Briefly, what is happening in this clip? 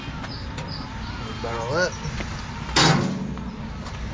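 Steel wheelbarrow being pushed over concrete: a steady low rumble from its rolling tyre.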